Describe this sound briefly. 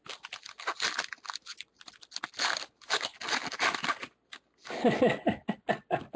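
Foil wrappers of baseball card packs being torn open and crinkled by hand, in repeated bursts of crackling with short pauses between.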